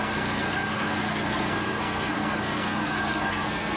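Sawdust briquette screw extruder running steadily, a continuous machine hum with a constant low tone and a thin high whine, as it presses dried sawdust under heat and pressure into briquettes without binder.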